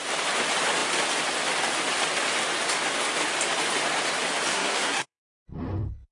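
Steady heavy rain, an even hiss that cuts off suddenly about five seconds in. Near the end comes a short, deep thump.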